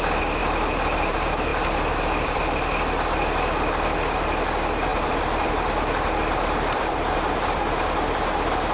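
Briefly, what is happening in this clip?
Heavy diesel locomotive engines idling at a standstill, a Class 25 and the prototype HST power car 41001, running as a steady low drone.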